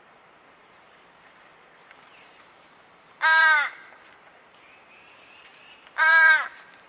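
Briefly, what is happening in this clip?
Crow cawing.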